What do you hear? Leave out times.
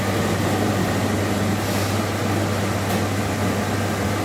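Shrink wrapping machine running with a steady low hum and mechanical rattle from the heat shrink tunnel and its wire-mesh chain conveyor.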